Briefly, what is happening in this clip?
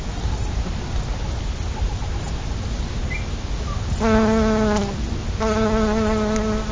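Garden ambience.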